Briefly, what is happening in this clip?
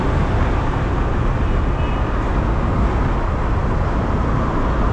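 Steady city traffic and road noise heard from a vehicle moving along the street, with a heavy low rumble throughout.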